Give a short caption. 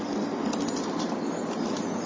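Small songbirds singing short, repeated chirping phrases over a steady low background hum.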